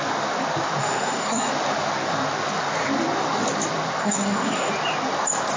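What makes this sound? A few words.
outdoor ambience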